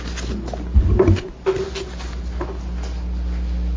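Scattered rustles of paper and small knocks picked up by desk microphones, over a steady low room hum; the loudest knock comes about a second in.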